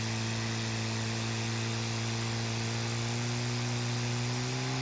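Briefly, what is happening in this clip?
Portable fire pump's engine running hard at a steady high speed, pumping water out through the delivery hoses to the spraying jets.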